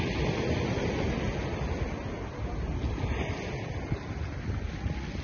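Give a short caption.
Surf washing on a pebble shore, mixed with wind across the microphone.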